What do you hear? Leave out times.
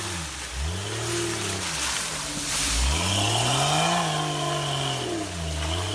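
Lifted Jeep Cherokee's engine revving hard up and down, over and over, as it drives its mud tyres through deep mud.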